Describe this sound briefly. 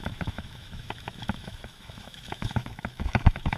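Mountain bike riding fast down a rough gravel and dirt forest trail: constant tyre noise with frequent knocks and rattles as the bike hits stones and bumps.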